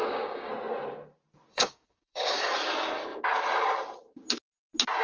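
Small magnetic balls being handled on a table: three sharp clicks as balls snap together, one about one and a half seconds in and two close together near the end, between stretches of a gritty rattling noise as the balls are moved.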